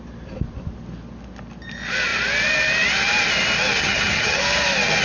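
Power drill starting about one and a half seconds in and boring out a rivet that holds the nameplate on a grinder's motor housing. It runs steadily, with a whine that wavers in pitch as the bit cuts.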